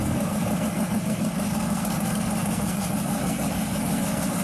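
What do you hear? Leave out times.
Twin-turbocharged drag car engine idling steadily while being warmed up, the car up on stands.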